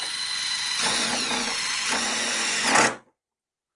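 Ryobi cordless impact driver driving a galvanized self-tapping screw through a PVC tee fitting into PEX pipe. Its whine drops in pitch about a second in as the screw threads grab and bite. It cuts off suddenly about three seconds in once the screw is seated.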